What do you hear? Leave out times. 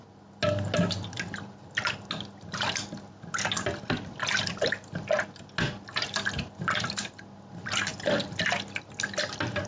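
A makeup sponge being plunged and squeezed in soapy water in a StylPro Squeeze cleaning jug. It gives irregular splashing and dripping with sharp plastic clicks from the plunger basket, with two brief pauses.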